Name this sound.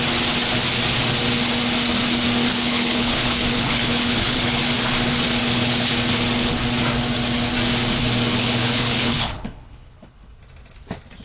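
garage door opener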